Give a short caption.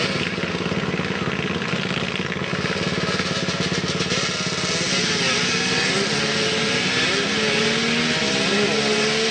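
ATV engines revving and running hard as quads drag race, the engine note climbing and falling as they launch and shift.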